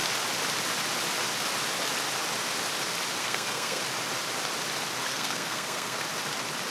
Soundscapes > Nature
Raleigh Forest Rain
Nothing but the sounds of rain hitting the leaves of the tall trees. Recorded from a crawlspace, keeping my recorder safe from the heavy rain outside, facing the forest. No thunder, just rain. Cut to loop, for any sort of application. Recorded on a Tascam DR-100mkii, processed in Pro Tools.
raleigh, soundscape, rain, ambient, nature, ambiance, raining, forest, field-recording, rainstorm